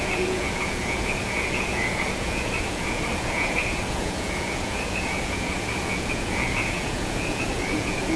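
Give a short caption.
Owls hooting in the background.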